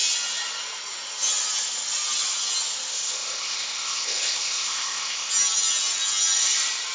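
Steady rasping hiss of metalworking in a workshop, like grinding. It jumps up sharply about a second in and swells again near the end.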